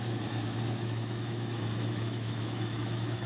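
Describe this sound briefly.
Outerlimits performance powerboat's inboard engines idling steadily through their stern exhausts.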